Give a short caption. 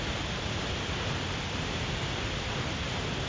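Waterfall plunging into a pool: a steady, unbroken rush of falling and churning water, deep and even throughout.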